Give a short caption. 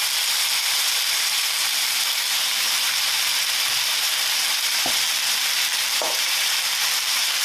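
Marinated chicken pieces sizzling as they fry in hot oil with browned ginger and garlic in a non-stick frying pan.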